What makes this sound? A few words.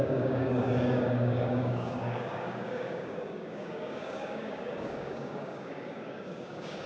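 crowd voices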